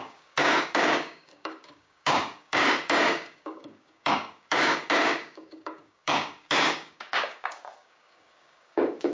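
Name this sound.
chisel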